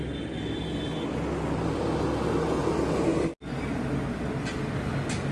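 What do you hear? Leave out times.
Road traffic: the engines and tyres of passing vehicles, including a lorry and motorcycles, make a steady rumble.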